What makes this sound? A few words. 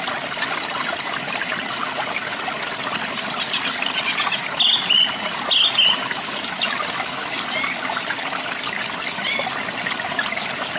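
water, canary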